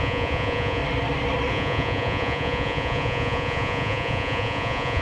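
Steam locomotive working hard under heavy exhaust: a steady rumble and hiss with no separate beats.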